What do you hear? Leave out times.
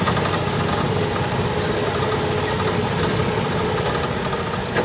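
Tractor engine running steadily with a low rumble, just after being tow-started.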